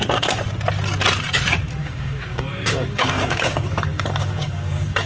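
Steel shovels scraping and knocking into a dry mix of cement, sand and gravel on the ground, turning it by hand for concrete, several sharp scrapes over a steady low hum.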